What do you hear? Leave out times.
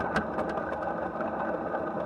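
7¼-inch-gauge miniature live steam train running along the track: a steady mechanical rumble and clatter of wheels and running gear.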